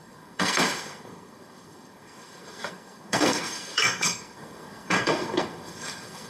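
Small glass bowls and glass measuring jugs being set down one after another on a stainless steel counter: sharp knocks and clinks, one about half a second in and a quick cluster in the second half, a few with a short glassy ring.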